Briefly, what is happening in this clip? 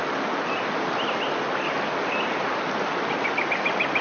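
Songbirds chirping and trilling in three short bursts over the steady rush of a running stream.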